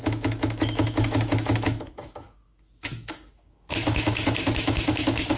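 Underwood Universal manual typewriter typing rapidly, its typebars striking the platen in a quick run of clacks, a short burst and another quick run after a break of about a second. The carriage keeps advancing past the set right margin because the margin release is pressed.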